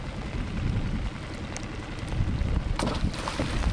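Wind buffeting the microphone in a small open boat on a lake: a steady low rumbling noise, with a single knock about three seconds in.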